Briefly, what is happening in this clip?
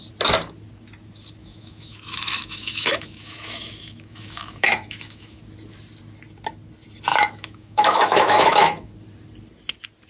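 Hands handling small plastic containers and a lip gloss tube: irregular sharp clicks, taps and crinkles.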